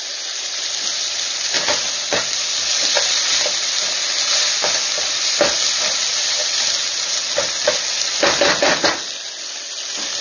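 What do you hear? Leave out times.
Sliced bell peppers and onions sizzling in a frying pan with a steady hiss as they are browned, while a utensil stirs them with scattered light clicks.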